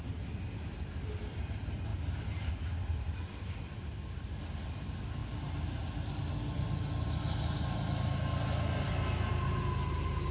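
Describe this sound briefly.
Double-stack intermodal freight train's well cars rolling past, a steady loud rumble of steel wheels on rail.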